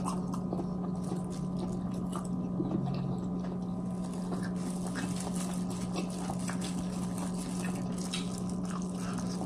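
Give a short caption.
Soft close-up chewing and biting of seafood-boil food, corn on the cob among it, with scattered small mouth clicks and ticks, over a steady low hum.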